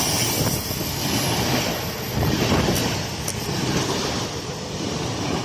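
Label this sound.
train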